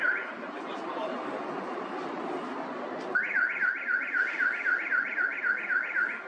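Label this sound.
car alarm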